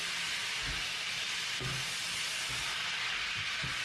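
Hokkien noodles, pork and vegetables sizzling steadily in a hot wok as they are tossed and stirred, with a few soft knocks of the utensil against the pan.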